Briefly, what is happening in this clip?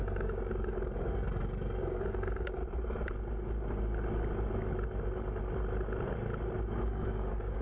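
Dirt bike engine running steadily under way on a rough trail, with heavy wind rumble on the microphone.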